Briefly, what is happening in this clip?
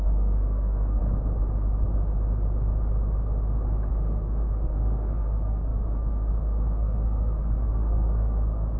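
Inside the cab of a moving Scania R450 truck: steady engine drone and tyre rumble.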